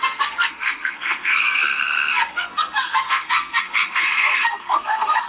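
Chicken clucking: a fast run of short clucks, with one longer held call about one and a half seconds in.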